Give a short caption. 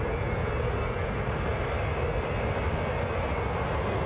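Four F/A-18 Super Hornet jets on their takeoff roll with afterburners lit.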